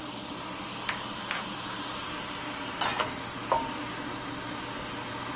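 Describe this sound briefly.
Diced chicken and crushed garlic frying in a stainless steel pan with a steady sizzle.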